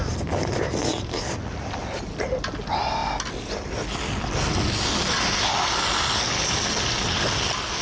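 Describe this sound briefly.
Pork belly and kimchi sizzling on a large pot-lid griddle, with metal tongs clicking and scraping on the pan as the food is stirred and turned.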